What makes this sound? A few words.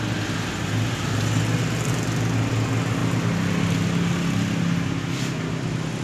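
engine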